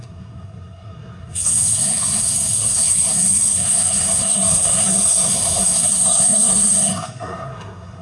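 Tap water running from a bathroom sink faucet into the basin. It starts suddenly about a second in and stops suddenly a few seconds later as the tap is shut off.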